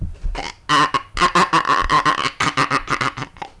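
A man laughing loudly in quick, repeated bursts, about four or five a second.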